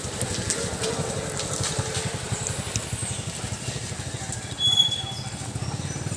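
A small engine running steadily at idle, a low even pulsing, with faint clicks over it and a brief high tone about four and a half seconds in.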